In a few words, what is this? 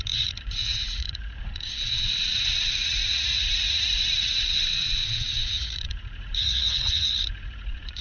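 fishing reel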